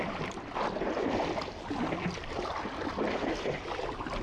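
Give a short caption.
A stand-up paddle's blade splashing into seawater stroke after stroke, with water lapping against the paddleboard's hull.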